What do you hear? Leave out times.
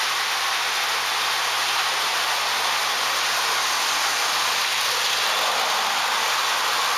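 Several O-gauge electric toy trains running around a layout at once: a steady whir and rattle of motors and wheels on three-rail track, with a low hum underneath.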